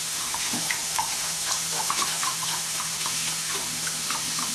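Chicken stock pouring from a carton into a glass measuring cup: a steady trickle with many small gurgles and drips.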